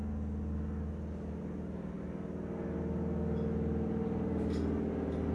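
An old propeller-driven biplane flying over, its engine droning steadily and growing louder as it approaches.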